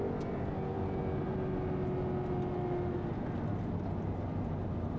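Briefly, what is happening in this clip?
2014 Jaguar XKR's supercharged V8 engine, heard from inside the cabin under way on track.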